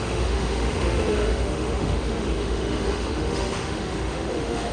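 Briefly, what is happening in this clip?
A New York City subway train, a Queens-bound F, pulling into an underground station.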